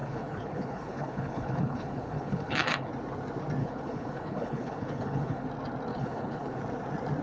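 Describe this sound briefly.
Steady airliner cabin drone of engines and rushing air, heard in flight from a window seat.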